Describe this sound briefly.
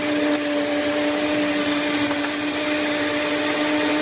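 High-powered countertop blender running, blending a thick smoothie of greens, fruit and seeds.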